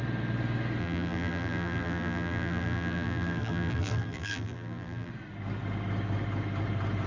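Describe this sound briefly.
John Deere tractor's diesel engine running steadily, heard from inside the cab.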